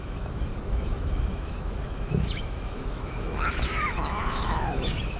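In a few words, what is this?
lion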